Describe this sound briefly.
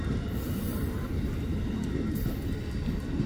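Amtrak passenger cars rolling past close by: a steady low rumble of steel wheels on the rails, with faint light clicks over it.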